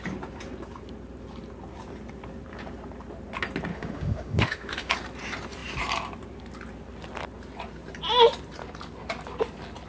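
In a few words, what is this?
dog chewing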